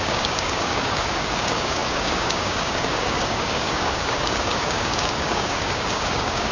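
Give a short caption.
Steady rain: an even hiss with scattered sharp hits of individual drops.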